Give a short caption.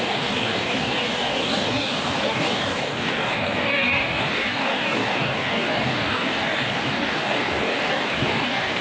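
Water rushing steadily over rocks at a small waterfall and river rapids.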